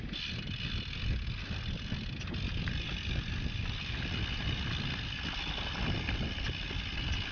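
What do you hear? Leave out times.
Mountain bike descending a rough mountain trail: tyres rolling and the bike rattling over stones, with wind rumbling on the microphone.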